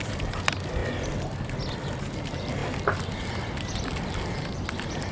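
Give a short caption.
Outdoor garden ambience: scattered bird chirps over a steady hiss.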